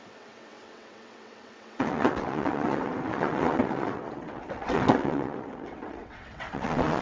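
Dogs playing around a plastic ball pit on a tiled floor: a loud, rough clatter and scuffle that starts suddenly about one and a half seconds in, after a faint hiss.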